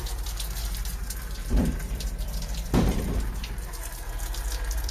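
A stream of urine splashing steadily into a portable toilet bowl, with two brief louder bursts about two and three seconds in.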